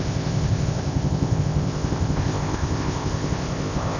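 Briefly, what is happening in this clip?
Steady low drone of a light propeller aircraft's engine, heard from inside the cabin.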